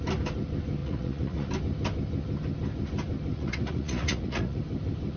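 EF63 electric locomotive's onboard machinery running with a steady low hum, heard inside the cab. Sharp clicks and knocks come every second or so as the cab control handles are worked.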